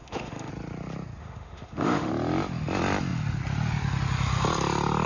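Dirt bike engine revving as the rider accelerates and lifts the bike into a wheelie, the revs sweeping up sharply about two seconds in and again near the end.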